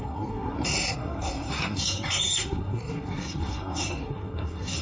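Many birds calling with shrill squawks, short calls overlapping, with one louder arched call about two and a half seconds in.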